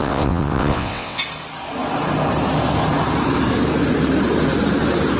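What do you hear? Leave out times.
Bobrick Aircraft B-700 electric hand dryer running, a steady rush of blown air over a low motor hum.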